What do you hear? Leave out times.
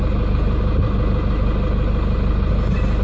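Safari vehicle's engine idling with a steady low rumble.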